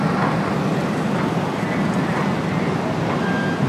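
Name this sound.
ship horn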